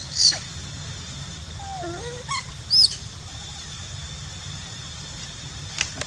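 Macaque monkeys calling: two short, loud, high-pitched squeals, one just under half a second in and one about two and a half seconds in, with a lower wavering call between them. Near the end come a couple of faint clicks.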